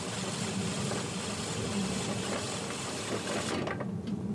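Cordless drill spinning a cylinder mower's bladed reel against a Mower Mate abrasive strip, a steady motor run with a gritty hiss as the abrasive grinds the pitted blade edges. The hiss cuts off suddenly near the end, leaving a lower hum and a few clicks.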